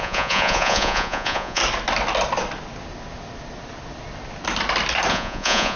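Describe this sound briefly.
Typing on a computer keyboard.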